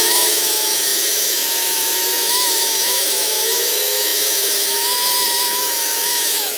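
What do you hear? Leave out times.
Power tool cutting through metal bar stock: a steady high hiss with a motor whine that wavers under load.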